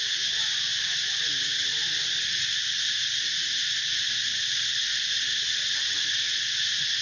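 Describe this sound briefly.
Steady, unbroken chorus of insects, a high-pitched drone that holds the same level throughout.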